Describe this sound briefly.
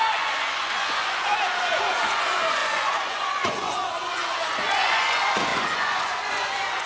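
Wrestlers being slammed onto the ring canvas.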